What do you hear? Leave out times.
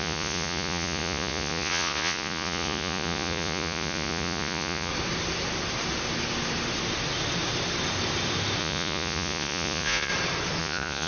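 Steady noise of an MRT train car standing at an elevated station platform, with air-conditioning and platform hum.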